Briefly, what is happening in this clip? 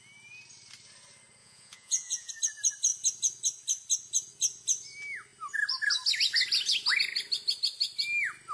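White-rumped shama (murai batu) singing: phrases of loud, clear whistles that swoop up and down, separated by short pauses.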